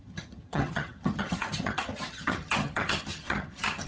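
Table tennis ball struck with a seven-ply wooden blade (the KA7 Plus) and bouncing on the table: a quick series of sharp clicks that starts about a second in and goes on several times a second.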